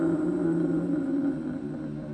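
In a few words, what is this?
human voice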